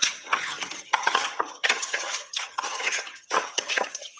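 Ice chunks coated in milk powder being bitten and chewed close to the microphone: a dense, irregular run of loud cracks and crunches.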